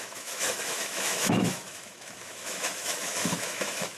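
Thin plastic shopping bag rustling and crinkling as items are pulled out of it by hand, with one brief, louder low sound about one and a half seconds in.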